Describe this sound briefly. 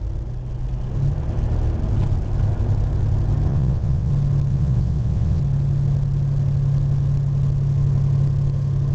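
Truck engine running at road speed, heard from inside the cab as a steady low drone.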